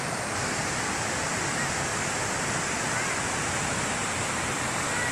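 Steady rush of a stream cascading over boulders below a waterfall: a continuous, even noise of white water.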